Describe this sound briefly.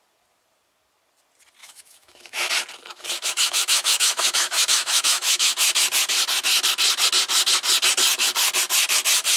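Hand sanding of dried fiberglass filler on a car roof's T-top channel lip, shaping the filler.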